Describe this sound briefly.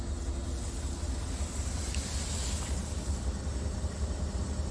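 Scania R tractor unit's diesel engine idling steadily, a constant low rumble heard from inside the cab.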